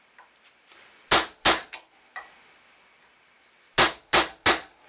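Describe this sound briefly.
Hammer striking a steel punch to drive a knurled pin out of a cast steel car door hinge held in a vise. Sharp metallic blows come in quick groups of three to six.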